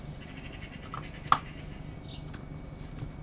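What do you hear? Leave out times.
Small screwdriver turning a tiny screw into a plastic pulley on a model engine.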